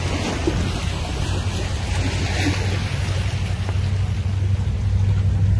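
Seaside ambience: a steady low rumble that grows a little louder near the end, with a faint wash of sea waves.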